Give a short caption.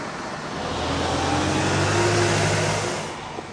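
Street traffic with a motor vehicle passing close by.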